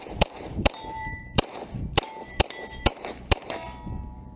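Pistol fired fast at steel targets: about eight shots in three and a half seconds, with hits answered by the ringing clang of the steel plates.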